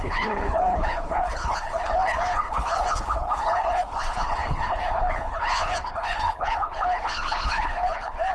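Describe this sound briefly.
A large flock of snow geese calling overhead: a dense, unbroken chorus of many overlapping honking calls.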